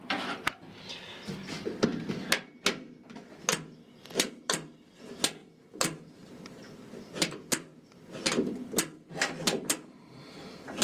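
A vehicle door's latch and lock mechanism being worked by hand: a string of sharp metallic clicks and clacks, one to three a second and some in quick pairs, with rubbing and handling noise in between.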